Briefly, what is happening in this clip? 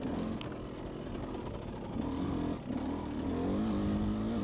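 Motocross bike engine revving up and falling back again and again as it is ridden hard.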